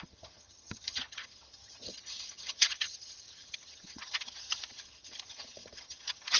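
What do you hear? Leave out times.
Book pages being leafed through: scattered paper rustles and light taps.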